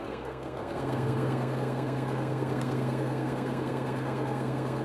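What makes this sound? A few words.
sewing machine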